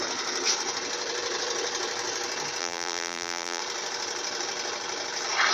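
Consul Maré CWL75 top-loading washing machine on its spin cycle: the basket spins with a steady mechanical whir. There is a sharp click at the start and another just under half a second in, and louder irregular swishes set in near the end.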